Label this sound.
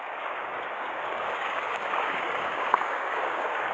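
sea water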